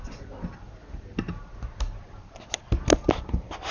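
Scattered keystrokes on a computer keyboard, a few at a time in short clusters with pauses between them.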